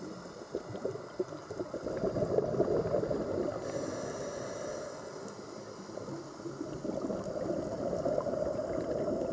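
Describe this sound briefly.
Scuba diver breathing through a regulator underwater.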